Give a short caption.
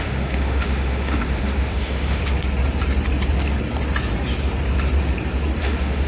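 Dried eggplant slices cracking and snapping in short, sharp, separate cracks as they are bent and broken between the fingers, very crispy: the slices are dried through. A steady low hum runs underneath.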